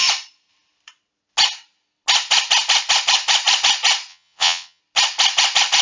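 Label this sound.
airsoft gun motor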